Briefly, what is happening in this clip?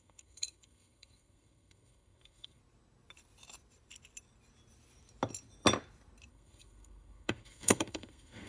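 Small metal block-plane parts clinking and tapping as they are handled and set down, a few sharp clicks at a time.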